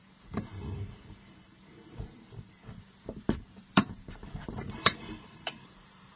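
Homemade ammunition reloading press being worked by hand: a series of sharp metal clicks and clinks as parts are set into its stations, the loudest a little past the middle, with two short low whirs of its mechanism.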